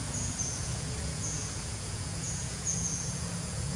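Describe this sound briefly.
Outdoor forest ambience.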